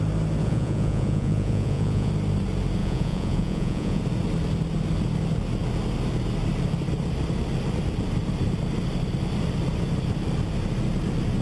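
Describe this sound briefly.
Stampe SV4 biplane's inverted four-cylinder Renault engine and propeller running in flight, heard from the open cockpit with rushing wind.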